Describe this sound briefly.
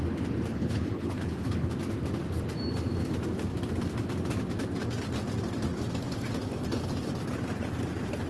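Amtrak California bilevel passenger cars rolling past and pulling away: a steady low rumble with faint wheel clicks that slowly fades.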